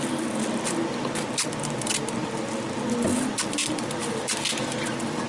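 Clear cellophane wrap crinkling in the hands, with a handful of short, sharp rips as adhesive tape is pulled off a desk tape dispenser and torn on its blade, the sharpest ones in the second half.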